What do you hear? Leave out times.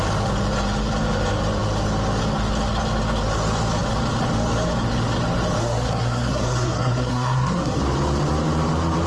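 Mini stock race car's engine, heard loud from inside the cockpit, running continuously at racing speed.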